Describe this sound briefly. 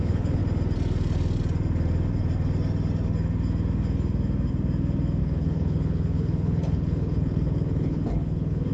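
Woodland Mills portable band sawmill's gas engine running under load as the band blade cuts through a small cherry log.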